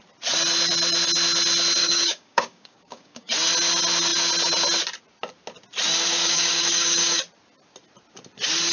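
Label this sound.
cordless drill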